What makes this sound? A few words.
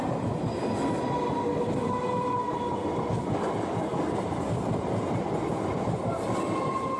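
train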